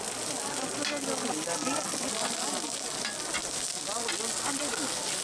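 Battered jeon sizzling in oil on a flat-top griddle. A few sharp clicks of the metal spatula and tongs against the griddle sound as the pieces are turned.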